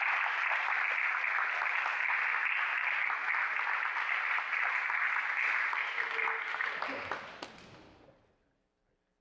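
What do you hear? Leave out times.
Audience applauding.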